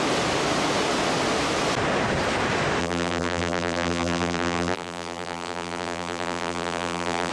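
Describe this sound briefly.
Loud, steady rush of a whitewater river in a gorge.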